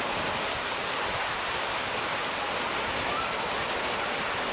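Tall vertical fountain jet rushing and splashing, a steady even water noise.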